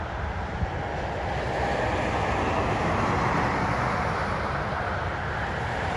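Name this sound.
road traffic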